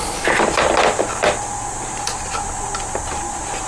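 Light clicks and rustles of fingers handling zip ties and wiring around a gyro board inside a foam model airplane fuselage: several in the first second and a half, one more a little after two seconds, then mostly quiet.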